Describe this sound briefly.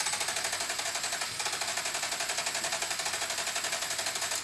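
Ferrari engine in an Alfa Romeo 105 being turned over by its starter motor: a fast, even cranking rhythm with a few coughs as it tries to fire but doesn't catch. The engine has no working cam angle sensor signal, so the ECU may be firing the spark on the wrong revolution.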